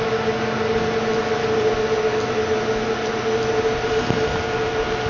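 A steady hum made of several constant tones over a faint hiss, unchanging throughout, with one faint click about four seconds in.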